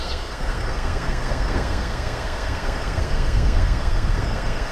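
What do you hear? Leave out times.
Creek water running and rippling over flooded grass in the shallows.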